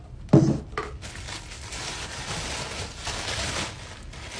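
White packing wrap crinkling and rustling as hands pull it out of a cardboard tube, after a short thud about half a second in.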